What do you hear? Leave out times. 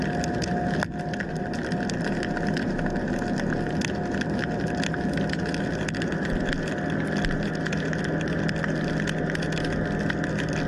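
Underwater recording: a steady mechanical drone with a low hum and a higher, constant tone, like an engine carried through the water, over a continuous fine crackle.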